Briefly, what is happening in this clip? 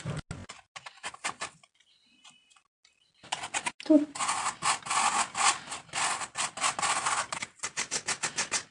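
Apple being grated by hand on a grater.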